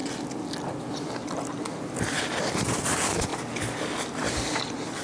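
A man biting into and chewing a toasted bread-roll fish slider, picked up close by a clip-on chest microphone, with a louder, noisier stretch between about two and three and a half seconds in.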